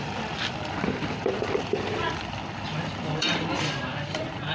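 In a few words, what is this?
spatula and pan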